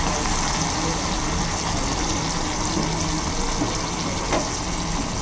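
Water-and-sugar tempering with mustard seeds, green chilli and curry leaves heating in a frying pan on a gas flame, giving a steady hiss of liquid on the boil. A faint click comes about four and a half seconds in.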